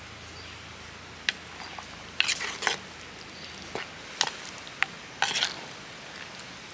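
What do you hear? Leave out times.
Wooden spoon knocking and scraping against a clay pot while a liquid curry is stirred.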